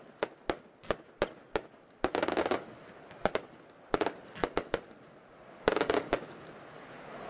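F2-category fireworks going off: sharp bangs at irregular intervals, some in quick bunches, thinning out and stopping about six seconds in.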